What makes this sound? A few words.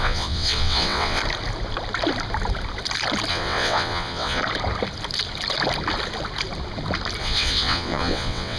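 kayak paddle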